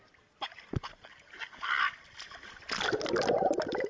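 Pool water splashing and sloshing around a handheld camera, with a loud rush of splashing in the last second as the camera is plunged under the surface.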